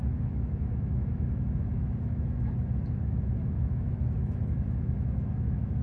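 Loud, steady low rumble of a vehicle in motion, even and unchanging throughout.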